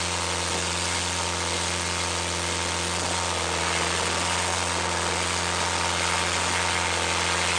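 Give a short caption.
Motorboat engine running steadily at speed, a constant low drone, over the rush of water spray and wind along the hull.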